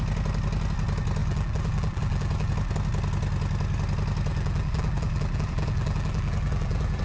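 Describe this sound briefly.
Harley-Davidson Sport Glide's Milwaukee-Eight 107 V-twin, fitted with an S&S cam, idling steadily through its stock exhaust with modified mufflers.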